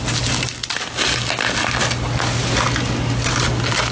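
Crackly rustling and scattered sharp clicks as hands handle a plastic-wrapped bath bomb sample among foam packing peanuts in a cardboard box.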